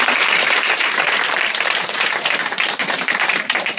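Audience of students applauding, with a few cheering whoops at the start; the clapping thins out and fades near the end.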